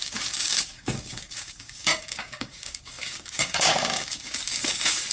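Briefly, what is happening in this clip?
Plastic poly mailer bag crinkling as it is cut open with scissors and pulled apart by hand: irregular rustling with a few sharp snaps.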